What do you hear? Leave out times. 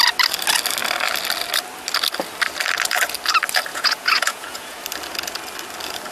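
Hands handling wiring and a circuit board inside a plastic electrical enclosure: irregular clicks, scrapes and rustling.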